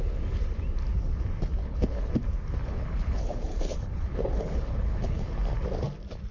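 Deep, steady rumbling roar of a Kilauea fissure eruption, with scattered sharp crackles over it.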